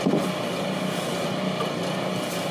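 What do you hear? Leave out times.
An engine running steadily with a low, even hum.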